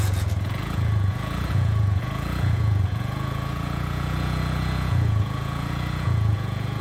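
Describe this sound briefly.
Honda Eterno scooter's four-stroke engine running after a short silence.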